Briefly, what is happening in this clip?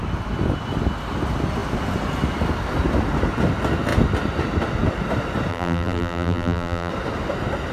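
Amtrak passenger train passing close by: a heavy rumble.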